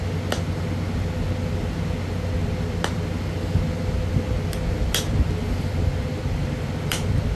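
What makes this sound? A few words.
flintknapping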